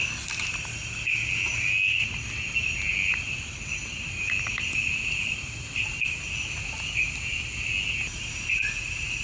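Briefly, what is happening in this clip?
A chorus of night insects, crickets and the like, chirring steadily with pulsing swells. Now and then there are sharp clicks and light taps.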